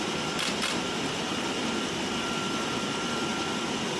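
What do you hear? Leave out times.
Steady mechanical hum of a small painting robot at work, with a faint high tone.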